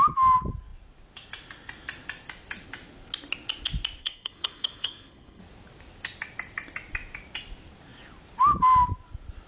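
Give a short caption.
Cockatiel whistling: a short rising whistled phrase repeated several times, one longer phrase climbing in steps, with soft raspy, clicking chatter between the whistles.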